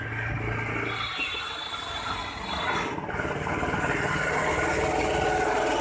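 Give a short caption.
Roadside ambience: traffic noise swelling and fading as vehicles pass, with birds chirping. Two short high-pitched sounds stand out.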